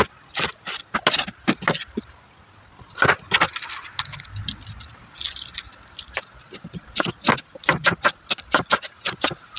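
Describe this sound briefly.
Chef's knife chopping bell peppers on a bamboo cutting board.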